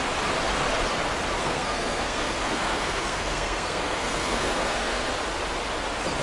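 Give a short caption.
Ocean surf: a steady wash of waves.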